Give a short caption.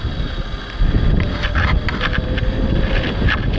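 Wind buffeting an outdoor camera microphone in uneven gusts, with many scattered sharp clicks and faint steady high tones underneath; the electric bike itself is quiet.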